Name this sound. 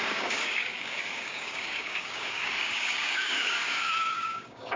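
motorcycle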